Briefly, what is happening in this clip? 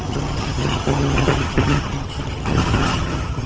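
Running noise of a moving passenger train heard from inside the carriage: a steady rumble of wheels on rails.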